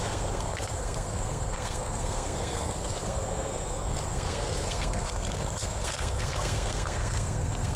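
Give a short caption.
Footsteps through dry leaf litter and sticks on a forest floor, with scattered sharp crunches and snaps, over a steady low rumble on the microphone.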